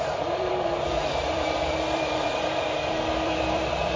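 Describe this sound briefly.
Huina RC excavator's electric motors whining steadily as the arm lowers and the bucket digs into sand, the whine's pitch stepping up and down several times as the controls change.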